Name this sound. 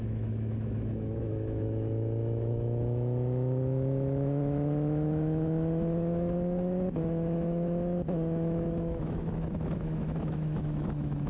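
motorcycle engine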